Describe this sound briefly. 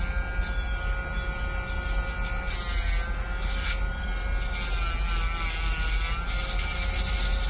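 Electric nail drill with a fine pointed bit running with a thin, steady whine whose pitch wavers now and then. Short gritty bursts come and go as the bit grinds the polygel along the cuticle line.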